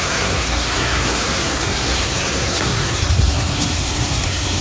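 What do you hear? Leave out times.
Water spraying steadily from a garden hose spray nozzle onto a climbing plant's leaves, a wall and soil, a hiss like rain.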